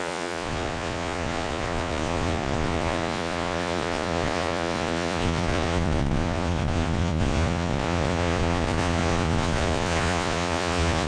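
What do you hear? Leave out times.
Sea surf washing ashore with wind.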